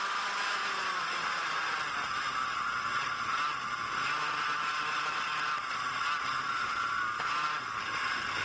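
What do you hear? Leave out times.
Go-kart engine running hard at racing speed, heard from on board the kart, its pitch rising and falling repeatedly as the kart slows for corners and accelerates out of them.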